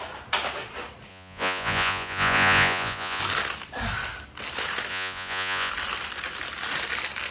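Plastic packaging crinkling and rustling as new chair parts are handled, starting about a second in, with a brief low knock about three and a half seconds in.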